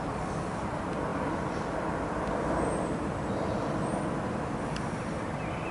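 Airbus A320-232 airliner with IAE V2500 turbofans passing overhead on descent: a steady, even jet rumble.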